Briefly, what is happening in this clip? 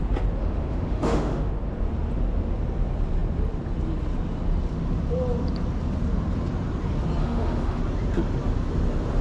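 Wind buffeting a GoPro action camera's microphone on a moving bicycle, a steady low rumble over city street and traffic noise.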